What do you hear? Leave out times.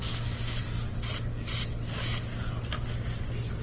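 Spray bottle squirting water onto hair: about a dozen quick spritzes, each a short hiss, coming in uneven runs.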